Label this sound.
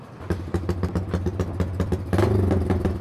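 motorcycle engine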